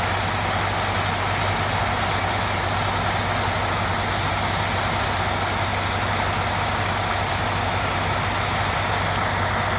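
Diesel engines of Caterpillar 583 sideboom tractors running steadily under load with an even low hum.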